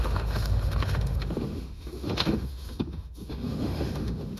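Mini digger running, its low engine hum strongest in the first second and a half, with irregular scraping and a short louder scrape about two and a half seconds in.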